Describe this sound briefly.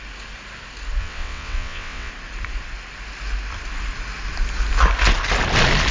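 Whitewater rapid rushing steadily around a kayak.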